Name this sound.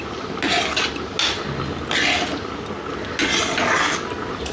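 stirring spoon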